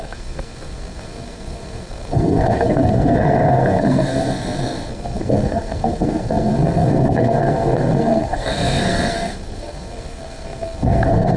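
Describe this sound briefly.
A scuba diver breathing through a regulator, heard underwater.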